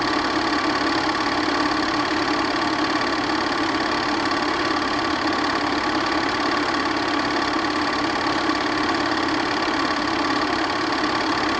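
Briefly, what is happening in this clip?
8mm film projector running steadily: an unchanging mechanical whir with a few fixed tones.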